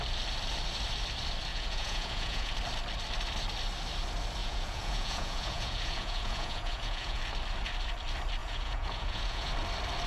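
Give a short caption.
Steady rush of wind and road noise from a follow car driving downhill at speed, with wind buffeting the microphone in a low rumble.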